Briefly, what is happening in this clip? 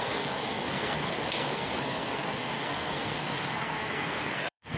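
Heavy rain pouring down, a steady even hiss.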